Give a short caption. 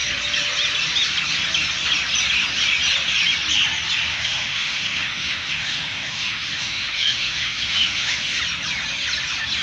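Dense, steady chorus of many small birds chirping at once, the chirps packed too closely to pick out single calls.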